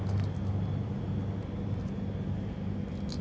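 Steady low background rumble, like distant traffic or machinery, with a few faint clicks.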